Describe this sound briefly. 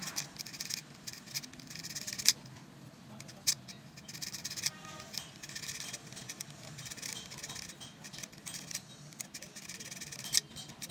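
Abrasive paper scraping over the copper commutator of a drill armature as it is turned by hand, cleaning the segments to cure sparking at the brushes: a faint, uneven scratching with scattered small clicks and a few sharper ticks.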